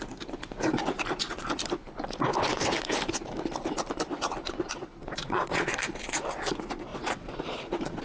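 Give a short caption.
Close-miked eating sounds: a steady stream of small crackles and rustles as lettuce wraps and pancakes are handled and peeled.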